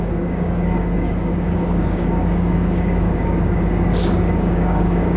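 Steady low mechanical hum with a faint high tone above it, and a couple of faint clicks about one and a half and three and a half seconds in.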